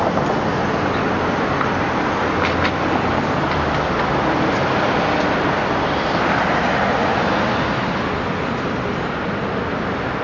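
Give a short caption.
Steady road traffic noise from passing vehicles.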